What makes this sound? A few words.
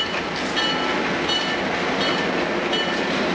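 train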